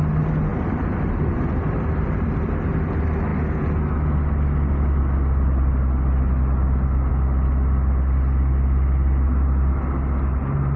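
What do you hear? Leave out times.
Car engine and tyre noise heard from inside the moving car's cabin: a steady low drone whose engine note shifts a few times.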